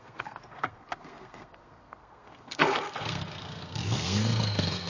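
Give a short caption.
A few light clicks.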